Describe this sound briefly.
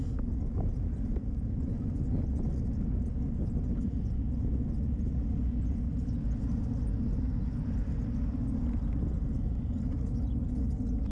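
Steady low rumble of wind on a bicycle-mounted camera's microphone and tyres rolling over a rough paved bike path while riding.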